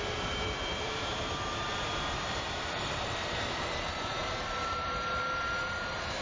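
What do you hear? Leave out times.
Westinghouse J34 turbojet engine running on a ground test stand: a loud, steady jet roar with a whine that rises slowly and steadily in pitch as the engine gains speed.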